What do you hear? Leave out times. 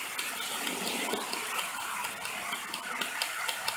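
HO-scale model freight wagons rolling past close by: a steady rolling rumble of wheels on the rails, with many quick clicks as the wheels cross the track joints.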